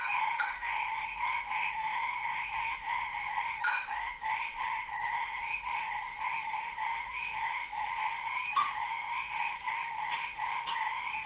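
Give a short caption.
A dense chorus of frogs croaking and trilling without a break, with scattered light taps or clicks on top.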